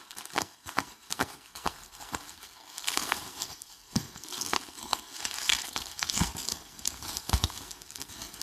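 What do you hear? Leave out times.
Bubble wrap and plastic packaging crinkling, rustling and tearing as it is unwrapped by hand.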